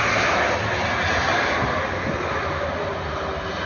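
Boeing 737 airliner's jet engines running loud during its landing roll: a steady rushing roar that is strongest at the start and eases a little as the plane draws away down the runway.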